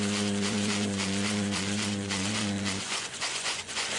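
A man's voice holds one long sung note of an Amazonian icaro. The note ends about three seconds in. A shacapa leaf-bundle rattle is shaken in a quick, even rhythm throughout.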